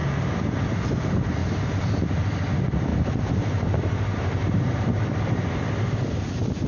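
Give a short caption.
A small fishing boat's engine running steadily at sea, with wind buffeting the microphone over it.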